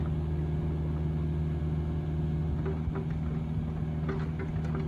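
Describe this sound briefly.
Kubota U40-6 mini excavator's diesel engine running steadily while the boom and arm are worked through the hydraulics, the engine note shifting as the load comes and goes. A few sharp knocks from the machine's moving parts sound here and there.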